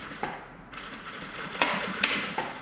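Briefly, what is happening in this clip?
Sewing machine stitching through waxed canvas in about four short runs with brief pauses between them, sewing back and forth for a double tack that reinforces the top of a pocket slot. Two sharp clicks come during the last run.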